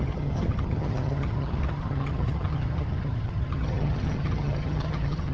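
Car driving slowly over a rutted dirt track, heard from inside the cabin: a steady low engine and road rumble with many small knocks and rattles as it goes over the bumps.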